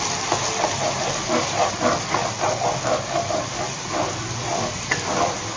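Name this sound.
stirring sauce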